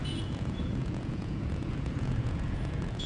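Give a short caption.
Steady engine and road rumble inside a moving Tempo Traveller minibus in city traffic. Vehicle horns sound several times.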